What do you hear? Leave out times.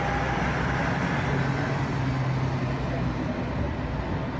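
Steady road-traffic noise of a city with a low engine hum.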